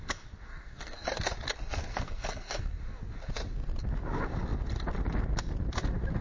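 Nerf foam-dart blasters being primed and fired: repeated sharp clacks and pops at irregular intervals. Wind buffets the microphone underneath as a steady low rumble.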